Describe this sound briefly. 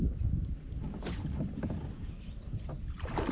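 A hooked largemouth bass splashing and thrashing at the surface as it is fought to the side of a kayak, in two bursts.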